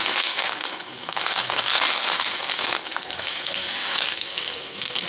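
Plastic bag of panko breadcrumbs crinkling as it is tipped and shaken, with the crumbs pattering out into a stainless steel tray: a continuous crackly rustle.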